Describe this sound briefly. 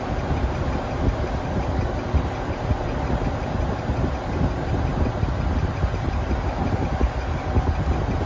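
A vehicle engine idling steadily, heard from inside a stopped car's cabin, mostly a low, even hum.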